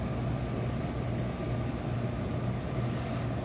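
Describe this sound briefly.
Steam pressing with a hose-fed industrial steam iron: a steady low machine hum from the pressing equipment, with several short hisses of steam.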